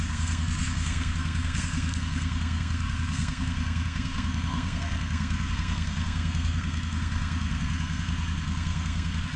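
ATV engine idling steadily, with no revving.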